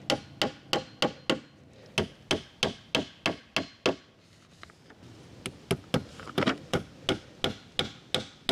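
Claw hammer driving plastic cap nails through plastic sheeting into wooden skids: quick runs of sharp strikes, about three a second, broken by two short pauses, about one and a half seconds in and again around three and a half to five seconds in, stopping about a second before the end.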